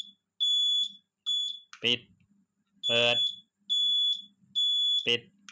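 Motorcycle turn-signal beeper on a Keeway Superlight 200 sounding short, steady high beeps about one a second as the indicators flash. Three beeps stop when the push switch is pressed off, then three more sound after it is switched on again. The owner is unsure whether its flasher relay is faulty, since the signals sometimes won't cancel when the switch is pressed.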